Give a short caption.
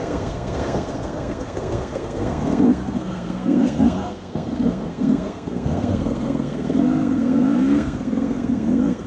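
Off-road dirt bike engine ridden over a steep, rough woodland trail, its revs rising and falling constantly as the throttle is worked.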